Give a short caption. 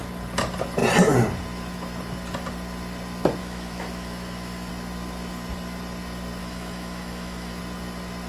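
Steady electrical hum of workbench equipment with several fixed tones.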